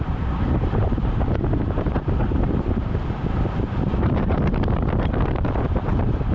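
Heavy wind buffeting on the microphone of a camera on a road bike riding at about 50 km/h, with road noise underneath. A run of faint ticks comes about four and a half seconds in.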